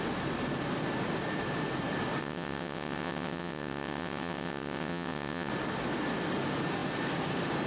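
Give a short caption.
Welding-wire no-twist coiler running steadily, an even loud rushing machine noise with a thin, steady high whine over it.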